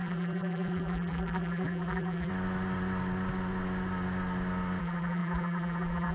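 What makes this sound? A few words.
ATV engine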